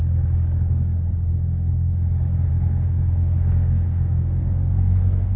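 Piston engine of a light single-engine aircraft running in a steady low drone, heard from inside the cabin.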